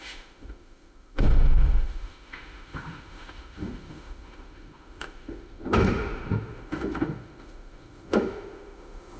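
BMW F15 X5's driver's door shut with a heavy thud about a second in, then the clunk of the hood's front safety catch being released and the hood raised about five and a half seconds in, followed by a sharp click and a softer knock near the end.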